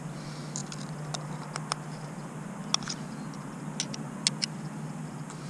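Oyster knife clicking and scraping against an oyster's shell while it is shucked: a scattered string of small, sharp clicks.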